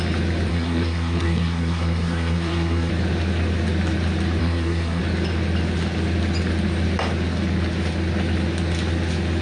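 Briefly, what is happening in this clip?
A steady low machine hum, with a few light metallic clinks of utensils against a steel pan.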